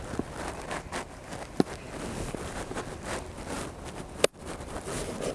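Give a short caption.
Cut raw chicken pieces being handled and moved about on a wooden cutting board: scattered soft taps and knocks against the board over a low outdoor rumble.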